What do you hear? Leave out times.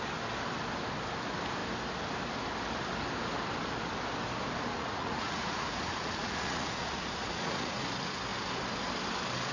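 Steady roadside traffic noise.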